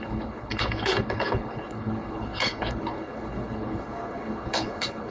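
Irregular light clicks and taps of small wooden model parts and rubber bands being handled on a wooden ship-model hull, in a cluster about a second in, one sharper tap midway and several more near the end, over a low steady hum.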